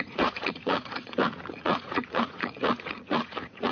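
Close-miked chewing: wet, smacking mouth sounds repeating steadily at about four chews a second, as in an ASMR eating recording.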